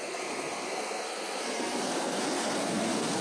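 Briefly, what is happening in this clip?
Ocean surf breaking and washing up the beach in a continuous hiss.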